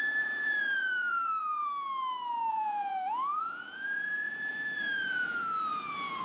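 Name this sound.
fire truck siren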